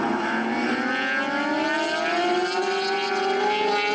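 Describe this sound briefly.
Several 600cc race motorcycles running together through a corner, their engine notes overlapping. The notes sink a little.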